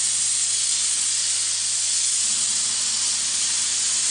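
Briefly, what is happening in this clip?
Bead blaster nozzle hissing steadily as it blasts beads with compressed air against calcium-crusted pool waterline tile, with a steady low hum underneath.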